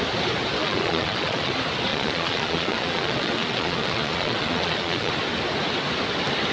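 Steady rush of shallow stream water flowing along a concrete channel.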